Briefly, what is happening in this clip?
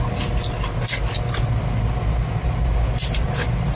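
Close-up eating sounds: people chewing rice and meat with their mouths near the microphone, with many short wet mouth clicks and smacks scattered through, over a low steady hum.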